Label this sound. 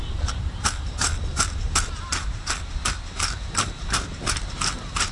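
clicks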